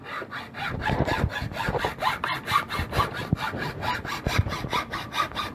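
Bow saw cutting through a wooden board by hand in rapid, even strokes, about five a second.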